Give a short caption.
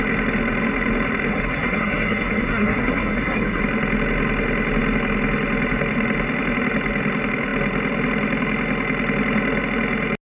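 BMW F650 GS motorcycle engine running steadily as the bike rolls slowly, heard close up from a camera mounted on the bike.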